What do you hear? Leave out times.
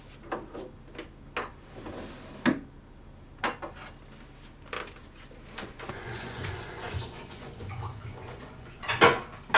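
Dishes and cutlery clinking and knocking at a kitchen sink.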